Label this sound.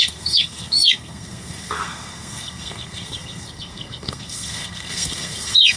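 chick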